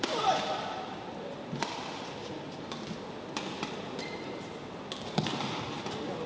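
Badminton doubles rally: sharp racket strikes on the shuttlecock every second or two over the hum of an indoor hall, with voices in the background.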